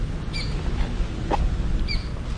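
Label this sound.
bird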